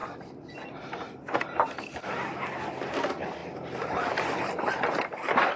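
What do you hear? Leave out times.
Spinnaker being hoisted on a small racing yacht: the halyard is hauled hand over hand and run around a winch, with rope rustling and scraping and irregular knocks from lines and deck gear.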